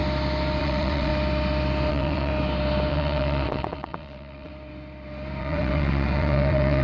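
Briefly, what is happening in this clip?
CAT M315D wheeled excavator's diesel engine working, with a steady hydraulic whine over it as the boom and bucket dig sand.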